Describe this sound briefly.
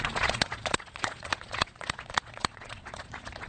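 Crowd applauding.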